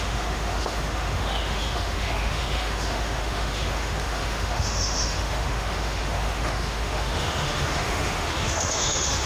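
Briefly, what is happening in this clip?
Steady rain, with songbirds singing over it: several short, rapid high trills and scattered chirps throughout.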